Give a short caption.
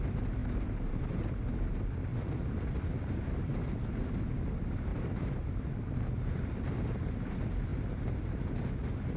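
Steady low rumble of wind buffeting a moving camera's microphone, mixed with road noise, with no distinct engine note or other events.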